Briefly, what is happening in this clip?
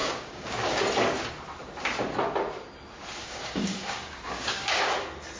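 Objects being handled and moved about at a cluttered desk: irregular knocks, clatter and rustling.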